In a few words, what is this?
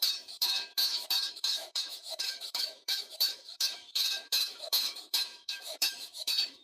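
file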